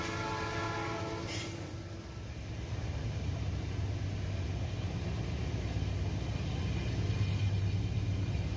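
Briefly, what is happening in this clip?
Heavy freight train passing close by: diesel-electric locomotive engines running with a steady low hum and wagons rolling over the rails.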